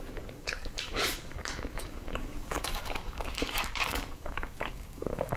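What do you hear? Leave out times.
Close-miked mouth sounds of a person eating soft cream sponge cake: wet chewing and smacking with irregular small clicks, plus occasional scrapes of metal cutlery on the foil-covered cake board.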